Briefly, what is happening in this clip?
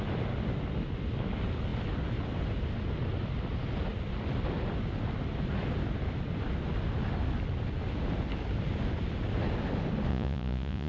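Steady wind buffeting the microphone of a camera moving at speed down a road: a loud, unbroken rushing with a deep rumble.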